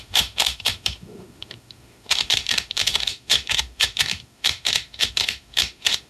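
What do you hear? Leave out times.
Plastic pyraminx puzzle being twisted quickly.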